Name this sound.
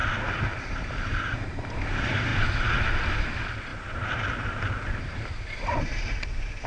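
skiing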